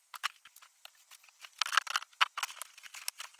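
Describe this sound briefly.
Thin strip of sheet steel handled and bent into a ring around a paint tin: irregular metallic rattling and scraping against the tin and cardboard, with many sharp clicks.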